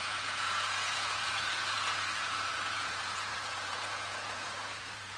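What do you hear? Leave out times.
HO-scale Bachmann Spectrum Acela Express model train running past on its track.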